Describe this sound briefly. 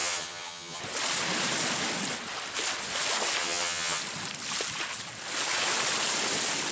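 Water rushing and splashing along the hull of a sailing yacht under sail, with wind buffeting the microphone.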